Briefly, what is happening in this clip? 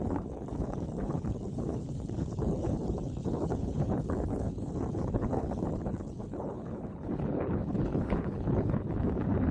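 Wind buffeting the camera microphone: an uneven low rush that swells and dips in gusts.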